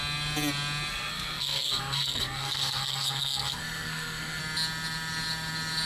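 Handheld rotary tool motor running with a steady whine, turning a small white plastic piece in its chuck like a mini lathe while a metal point is held against it. Loud scraping from the cut comes about a second in and lasts about two seconds. The motor's pitch steps a few times, and it switches off abruptly near the end.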